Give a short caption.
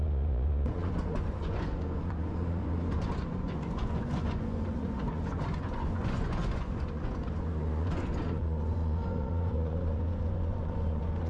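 Skid steer engine running steadily.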